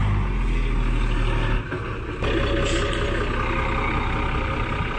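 Mercedes-Benz 813 truck's diesel engine running at low speed as the truck is manoeuvred. Its sound dips briefly about two seconds in, then runs on steadily with a fuller note.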